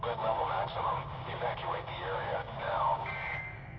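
Several automated emergency-broadcast voices talking over one another in a garbled overlap, thin and band-limited like a phone or radio recording, over steady low noise. A short steady high tone comes in near the end.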